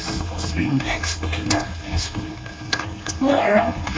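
Scattered light clicks and taps, irregularly spaced, over a steady low hum, with a faint low voice in the first half.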